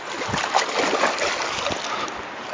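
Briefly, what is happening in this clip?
A hooked fish splashing at the water's surface in irregular bursts as it is reeled in close to the bank.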